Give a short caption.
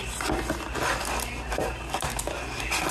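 Cardboard trading-card blaster box being handled and opened by hand.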